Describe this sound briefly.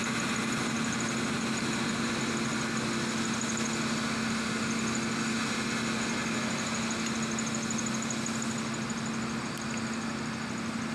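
Diesel engines of rail maintenance-of-way machines, a ballast regulator leading a tamper, running steadily as they travel along the track, with a constant droning tone.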